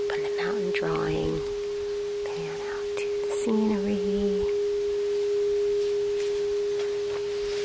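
A singing bowl rubbed around its rim with a wand, holding one steady, pure ringing tone without fading.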